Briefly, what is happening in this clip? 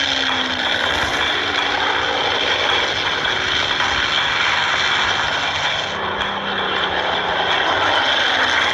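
Several WWII propeller fighter planes' piston engines running at full power as the squadron takes off and passes overhead, with the engine pitch sliding now and then as planes go by. Heard played back through a television's speaker.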